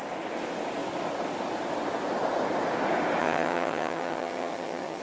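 Ocean surf: waves breaking and washing in as a steady rush, swelling to its loudest about halfway through and easing off after.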